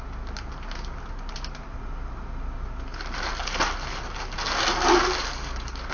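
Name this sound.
plastic bag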